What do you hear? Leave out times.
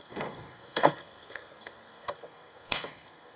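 Scattered clicks and knocks of BMW 525 dashboard trim pieces and their clips being handled and pried off.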